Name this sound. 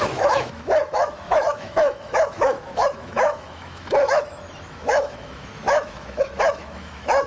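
dog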